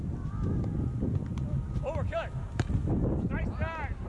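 Wind rumbling on the microphone through a beach volleyball rally. A sharp slap of the ball being hit comes a little under three seconds in, and players give short shouted calls around it.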